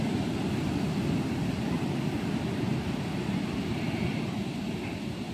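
Ocean surf: waves breaking and washing through the shallows, a steady low wash of water.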